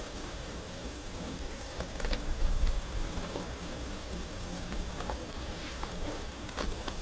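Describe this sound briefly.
Open-air ambience on a chairlift ride.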